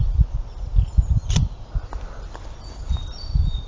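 Irregular low wind rumble on the microphone, with a single sharp click about one and a half seconds in from the Nikon D800's shutter firing.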